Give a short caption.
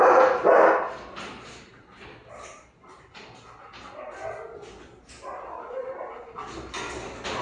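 A dog yelping and barking in short bursts.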